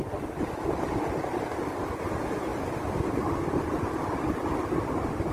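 Steady outdoor rumble of wind buffeting the microphone mixed with traffic noise from an elevated toll road overhead.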